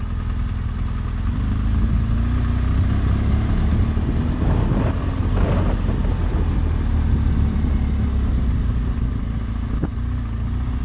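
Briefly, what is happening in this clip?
GS adventure motorcycle's engine running at low road speed. The engine note rises and falls gently with the throttle.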